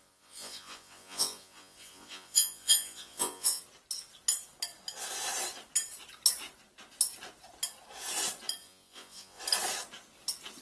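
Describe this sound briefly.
Metal chopsticks clicking and scraping against a ceramic bowl while picking up noodles, with many short sharp clinks throughout.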